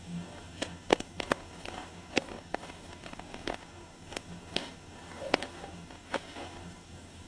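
Irregular clicks, knocks and rubbing of a mini camera being handled, with hands touching right at its microphone.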